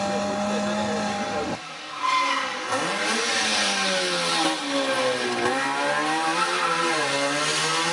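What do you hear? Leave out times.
Trabant rally cars racing past one after another, their small engines revving up and falling back in pitch again and again as they change gear, with sudden jumps from one pass to the next.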